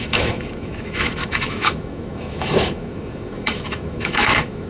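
Light clicks and taps of small gel polish bottles being handled, picked up and set down, with a short scrape about two seconds in and the loudest, quick double click near the end.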